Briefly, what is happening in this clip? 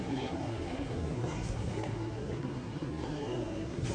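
Iveco Crossway LE Euro 6 bus idling at a stop: a steady low engine rumble from the rear of the stationary bus.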